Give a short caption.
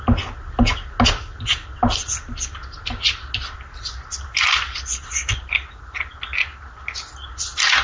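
Spatula scraping and smearing ointment on a sheet of ointment paper: a faint run of short scrapes and taps.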